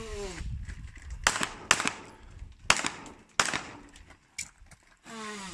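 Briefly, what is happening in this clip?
Pistol shots during a practical shooting course of fire: four sharp reports, the first two close together and the next two spaced further apart.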